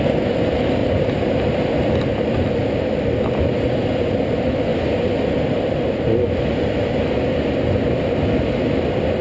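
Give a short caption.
Steady in-flight noise inside a glider cockpit: air rushing over the canopy with a constant drone, unchanging throughout.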